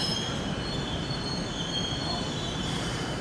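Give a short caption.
Keikyu 800 series electric train braking as it pulls into the platform, squealing with several high steady tones over a low running rumble.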